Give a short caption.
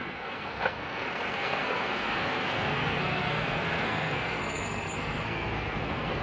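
Busy road traffic heard from a moving bicycle: a steady rush of vehicle and wind noise.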